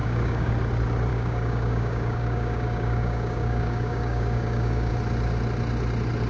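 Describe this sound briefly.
Scania OmniLink single-deck bus's diesel engine idling steadily.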